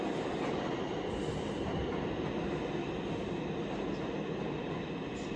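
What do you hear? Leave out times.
R142 subway train pulling into an underground station, its wheels rumbling on the rails as the cars pass.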